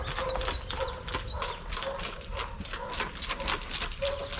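Young horse's hooves knocking on the ground in an uneven rhythm as it circles, with short high bird chirps scattered through.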